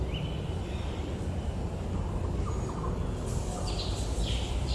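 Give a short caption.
Wild birds calling in the background.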